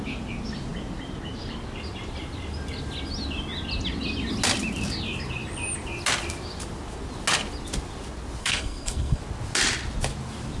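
A shirasaya sword slicing through a rolled tatami mat on a stand: five loud, sharp cuts about a second apart in the second half, with a few lighter knocks among the last ones. Birds chirp in the first half.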